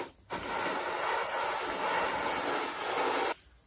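Hot steam iron's soleplate rubbed round over table salt on newspaper, a steady gritty hiss that cuts off suddenly shortly before the end as the iron is lifted. The salt works as an abrasive, scouring limescale off the soleplate.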